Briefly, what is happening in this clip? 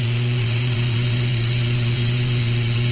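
Vibratory bowl feeder running.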